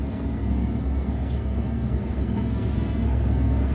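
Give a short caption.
A car driving, heard from inside the cabin.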